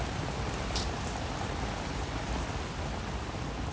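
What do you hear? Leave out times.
Rain falling steadily: an even patter with scattered single drops.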